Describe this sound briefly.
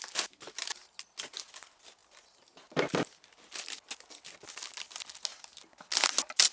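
Plastic sheeting being peeled off and crumpled as a cured resin-and-elm board is freed from its mould: irregular crinkling, tearing rustles, with a few sharp knocks.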